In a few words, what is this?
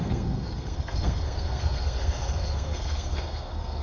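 cricket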